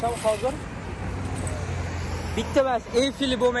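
A low, steady rumble of road traffic, between short stretches of a man talking.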